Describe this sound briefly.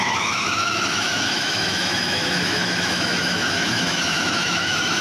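Battery-powered ride-on toy Jeep's electric drive motors whining as it pulls away.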